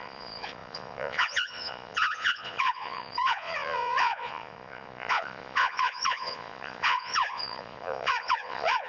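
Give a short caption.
A small brown dog barking, yelping and whining in quick high-pitched runs while it snarls with bared teeth at a person stepping up to it.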